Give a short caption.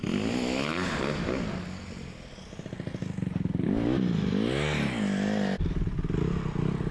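Dirt bike engine revving up and down as it is ridden, pitch rising and falling with each burst of throttle.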